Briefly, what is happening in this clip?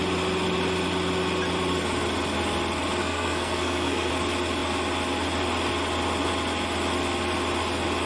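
Steady, unchanging drone of a working machine's engine, with a few faint steady hums over it and no distinct impacts or grinding bursts.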